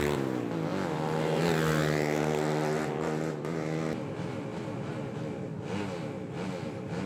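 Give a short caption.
Drag-racing motorcycle with an open racing exhaust accelerating hard. The engine note climbs in steps as it shifts up through the gears.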